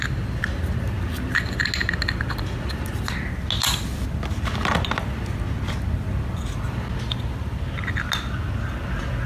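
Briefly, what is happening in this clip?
Small toy kitchen utensils and pots being handled: scattered light clicks and taps.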